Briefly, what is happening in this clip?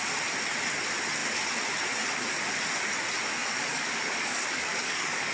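Heavy rain falling steadily on plants and on a flooded paved yard, with a stream of runoff pouring from the roof edge and splashing into the standing water.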